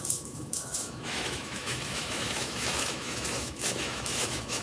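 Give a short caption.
Paper napkin faintly crinkling and rustling in the hands.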